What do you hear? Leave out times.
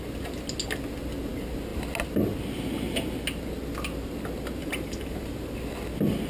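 Plastic ladle clicking and tapping against a stainless-steel mixing bowl and tin llanera molds while custard mixture is scooped and poured. The taps are scattered and irregular.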